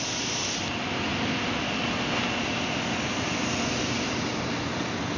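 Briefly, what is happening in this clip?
Palm oil mill threshing station machinery running: the chain-and-slat bunch conveyor and threshing drum give a loud, steady mechanical din.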